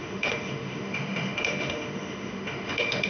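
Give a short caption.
Metal spoon clinking against a ceramic bowl while stirring a thick face-pack paste, in irregular light taps.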